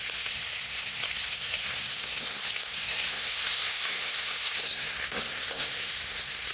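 Sliced onions sizzling loudly as they fry in hot oil in an aluminium kadai, with a metal spatula scraping the pan as they are stirred.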